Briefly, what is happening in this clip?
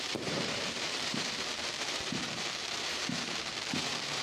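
Firework battery firing.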